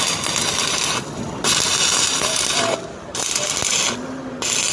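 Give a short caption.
Stick-welding arc on galvanized angle steel, a 4 mm electrode running a vertical first pass: a sizzling, crackling arc.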